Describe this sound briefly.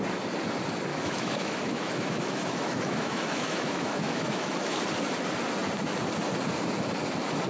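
Surf washing onto a beach, with wind blowing on the microphone.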